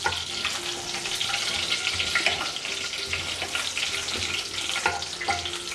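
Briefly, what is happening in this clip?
Whole spices (bay leaves, dried red chillies, cloves, cardamom, cinnamon, cumin seeds) sizzling and crackling in hot oil and ghee in a kadhai: the tadka tempering, with a few louder clicks among the steady sizzle.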